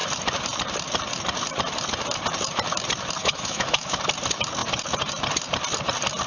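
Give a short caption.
Vintage Japanese stationary kerosene engines (sekiyu hatsudōki), heavy-flywheel single-cylinder farm engines, running steadily with a fast, even clatter of firing strokes.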